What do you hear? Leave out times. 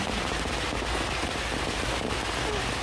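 Heavy rain falling steadily, with scattered individual drop hits.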